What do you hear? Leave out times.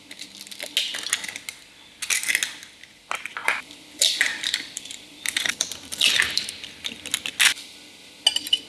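Three eggs cracked against a glass mixing bowl, a scattering of separate sharp taps and cracks.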